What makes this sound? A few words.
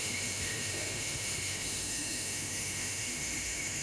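tattoo machine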